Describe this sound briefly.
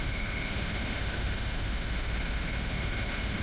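A fishing boat's engine running steadily under a constant hiss of wind and sea.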